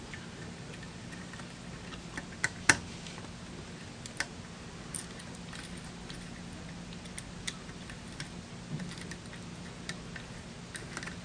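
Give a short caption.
Small screwdriver clicking and scraping on the screw terminals of an MKS Gen L controller board as the heated-bed wires are screwed down: faint scattered clicks and ticks.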